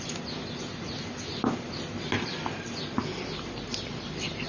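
A metal spoon clinks three times against a glass mixing bowl as flour and ghee are stirred together, with faint bird chirps in the background.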